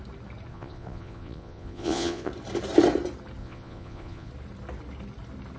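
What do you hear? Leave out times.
Sliced tomatoes and onions sizzling softly in a frying pan.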